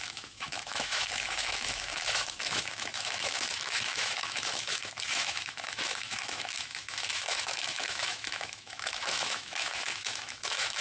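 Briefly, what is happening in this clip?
Crinkling of a strip of small clear plastic sachets of diamond painting drills as it is handled and unfolded, in an irregular, continuous run of rustles.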